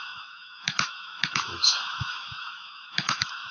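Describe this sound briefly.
Computer mouse clicking.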